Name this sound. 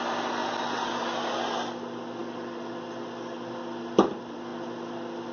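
propane torch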